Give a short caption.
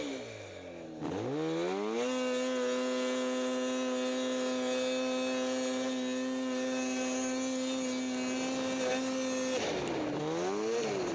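Snowmobile engine running hard at steady high revs while riding through powder.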